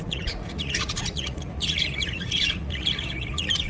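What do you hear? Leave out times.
A flock of budgerigars chattering, with many quick, high chirps and squawks over a low, steady background rumble.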